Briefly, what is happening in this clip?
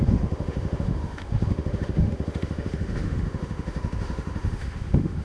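A small engine running steadily with a fast even pulse, the loudest sound throughout.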